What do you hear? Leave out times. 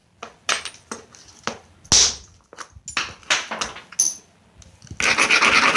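Flintknapping a Georgetown flint biface: sharp single clicks of an antler billet striking the edge to drive off flakes, between stretches of rapid scraping strokes as the edge is abraded to prepare striking platforms.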